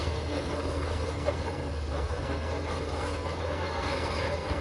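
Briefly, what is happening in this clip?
Shantui crawler bulldozer's diesel engine running steadily under load while it pushes rock.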